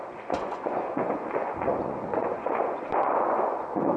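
Gunfire around the airport: irregular single cracks and bangs, echoing, with the loudest shot about three seconds in.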